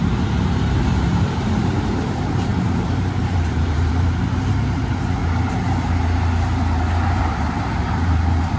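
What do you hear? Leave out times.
A vehicle engine running steadily, giving a continuous low hum.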